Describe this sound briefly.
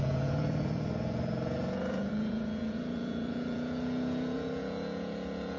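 Diesel pickup truck engine at full throttle, pulling a weight-transfer sled.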